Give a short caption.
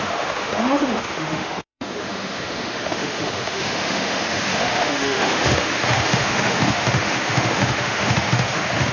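HO-gauge model of a JR Hokkaido Super Hokuto diesel express running along the layout track: a steady rushing rumble of its wheels and motor, with faint voices in the background.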